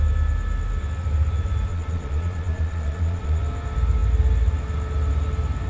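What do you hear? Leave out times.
Special express train hauled by a QSY diesel-electric locomotive pulling out of the station.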